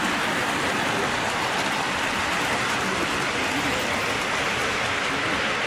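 Hornby O gauge tinplate model trains running on electrified tinplate track: a steady rattling noise of metal wheels on the metal rails.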